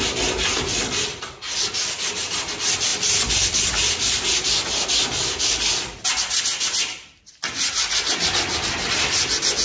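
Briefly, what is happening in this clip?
Sandpaper rubbed by hand over the primed steel door jambs of a Chevy C10 truck cab, in quick back-and-forth rasping strokes that stop briefly a few times.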